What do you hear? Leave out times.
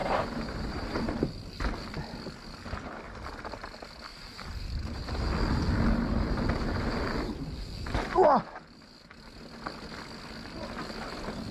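Mountain bike descending a bikepark downhill trail on a point-of-view camera: wind rushes over the microphone while the tyres run on dirt and the bike rattles and knocks over bumps.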